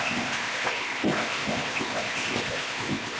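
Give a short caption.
Bottling-line conveyor and packing machinery running: a steady mechanical hiss and rattle with a faint constant whine, and a few scattered light knocks from boxed bottles being handled.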